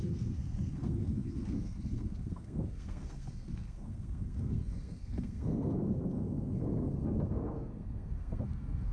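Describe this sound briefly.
Wind buffeting the camera microphone.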